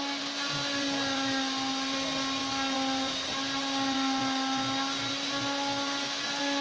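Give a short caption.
Handheld plunge router running steadily as its bit cuts a carved pattern into a wooden board: a continuous whine whose pitch wavers slightly as the bit bites into the wood.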